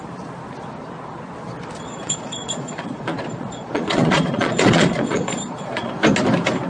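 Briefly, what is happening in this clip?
Light metallic jingling in short spells.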